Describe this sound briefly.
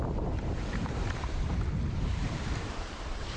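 Strong wind buffeting the microphone as a heavy low rumble, over lake waves washing against the bank.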